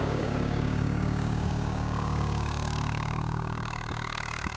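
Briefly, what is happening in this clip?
Quad bike engine running, its pitch rising and falling as it revs up and eases off.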